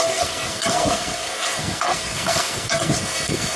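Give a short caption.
Food sizzling as it fries in a pan, stirred with a spoon that scrapes and knocks against the pan.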